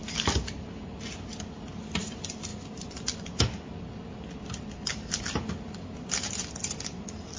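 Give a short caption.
Clear plastic packaging bags crinkling and rustling in irregular bursts as bar cakes are slipped into them, with occasional light knocks, over a faint steady hum.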